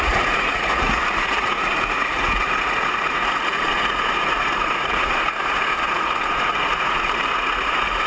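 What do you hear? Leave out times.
Steel ball-bearing wheels of a downhill gravity cart rolling fast over wet asphalt: a loud, steady rolling rumble with a hiss, and wind buffeting the camera's microphone.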